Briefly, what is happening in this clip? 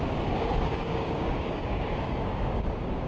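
Boeing 777 passing close overhead, its twin turbofan engines making a loud, steady rush of jet noise with a whining tone that slowly falls in pitch.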